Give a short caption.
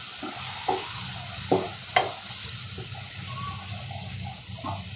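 Masala frying in oil in a steel kadhai, sizzling steadily while a metal ladle stirs it, with a few taps of the ladle on the pan.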